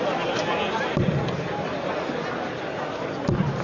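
Steel-tip darts striking a bristle dartboard: two sharp hits a little over two seconds apart, over the faint hum of a large hall with a crowd.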